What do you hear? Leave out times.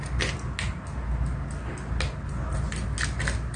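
Thin metal pick scraping and clicking against a cooked American (Boston) lobster's shell as the meat is dug out.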